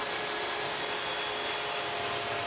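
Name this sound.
electric chainsaw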